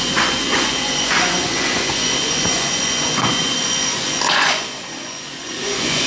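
A steady machine hum with hiss runs throughout, over a few light clicks of a plastic die-lock tray being handled on the bench. About four seconds in comes a short, louder clatter as the tray is picked up.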